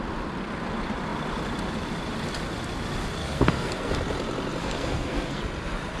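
Camouflaged Hyundai i40 wagon prototype driving slowly past, its engine and tyres a low, steady sound, with a single sharp click about three seconds in.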